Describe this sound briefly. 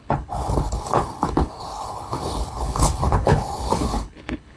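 Graphite pencil scrubbing and jabbing hard at a large sheet of paper on a board.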